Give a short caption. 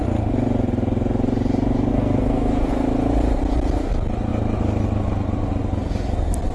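Motorcycle engine pulling through city traffic. The revs climb in each gear and drop back at each shift.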